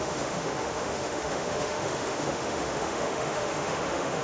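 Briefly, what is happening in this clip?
Heavy rain and wind of a severe thunderstorm.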